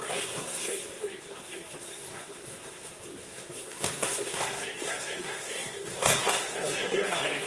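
Boxing gloves landing during a sparring exchange: a few sharp thuds, the loudest about three and a half and six seconds in, over a murmur of onlookers' voices.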